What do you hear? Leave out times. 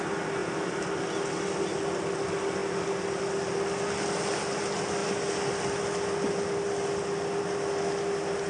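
Many outboard motorboats droning in the distance, one steady hum over a constant hiss.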